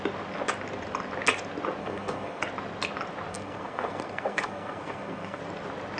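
A person chewing a mouthful of hamburger steak with the mouth closed: irregular wet clicks and smacks, about a dozen, one louder smack near one and a half seconds in.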